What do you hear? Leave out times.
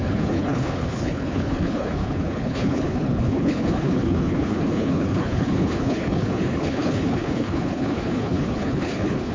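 An empty autorack freight train rolling steadily past close by: a continuous rumble of steel wheels on rail, with irregular clicks and clacks throughout.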